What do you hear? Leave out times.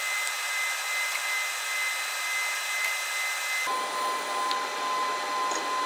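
Homemade laser powder-bed metal 3D printer running a print: a steady machine whir with several held high tones, hiss and a few faint clicks.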